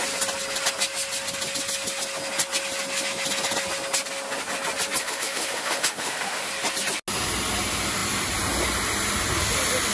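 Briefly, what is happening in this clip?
High-velocity pet dryer blowing a steady rush of air through its hose and nozzle into a Samoyed's thick wet coat.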